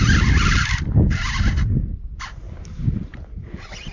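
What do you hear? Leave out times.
Handling noise in a plastic kayak while a heavy hooked fish is played on rod and reel: irregular knocks, rustles and rumbles.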